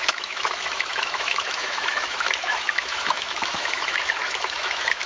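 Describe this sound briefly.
Small spring trickling steadily as an arrow and a freshly shot grouse are rinsed in it.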